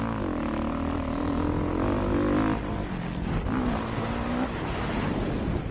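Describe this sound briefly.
Motocross bike engine heard from the bike itself while it is ridden around a dirt track, the revs climbing and falling off again and again as the rider accelerates, shifts and backs off for jumps and corners.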